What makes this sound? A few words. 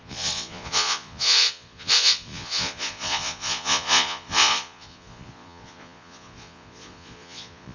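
angle grinder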